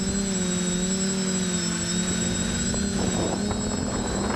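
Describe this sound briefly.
Small FPV drone's electric motors and propellers whining loudly in flight, the pitch rising and falling as the throttle changes.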